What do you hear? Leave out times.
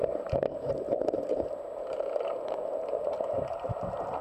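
Muffled underwater sound heard through a submerged camera: water gurgling and sloshing over a steady mid-pitched drone.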